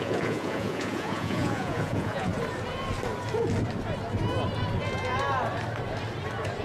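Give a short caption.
Scattered voices of spectators and players calling and talking at a distance, with no one clear speaker.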